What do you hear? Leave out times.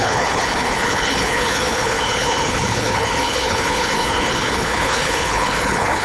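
Thameslink Class 700 electric multiple unit passing through the station at speed.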